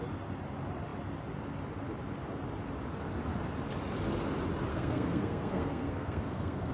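Steady background rumble and hiss, like distant traffic, growing a little louder about halfway through.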